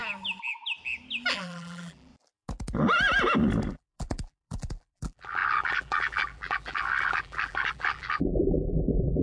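A string of separate animal calls cut one after another: short calls falling in pitch, then another pitched call, then a duck quacking repeatedly for about two and a half seconds, ending in a low, even rushing noise.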